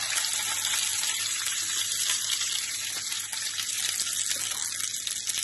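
Hot oil sizzling in a nonstick pan as pieces of steamed dal dhokla shallow-fry with mustard seeds, green chillies and curry leaves: a steady hiss flecked with fine crackles.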